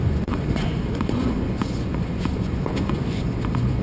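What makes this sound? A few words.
tennis ball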